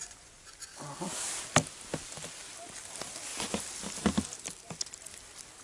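Light clicks, taps and clothing rustle as a small perch is lifted out of an ice-fishing hole and handled in the hand; the sharpest tap comes a little under two seconds in, with a cluster of taps around four seconds.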